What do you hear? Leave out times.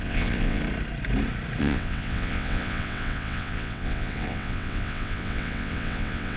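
Dirt bike engine heard from the rider's helmet camera, rising and falling in revs as the bike is ridden along a trail, with wind rushing over the microphone.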